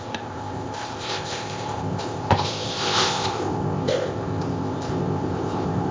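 Glass coffee server being handled over a steady room hum. About two and a half seconds in there is a light clink and a short hiss of coffee pouring into a small cup, then a small knock as the server is set down on the scale.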